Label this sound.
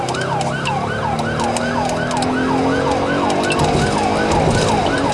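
police siren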